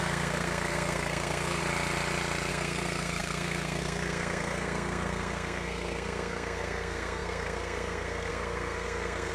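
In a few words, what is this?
engine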